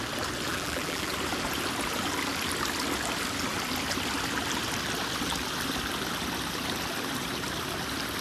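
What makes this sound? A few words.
creek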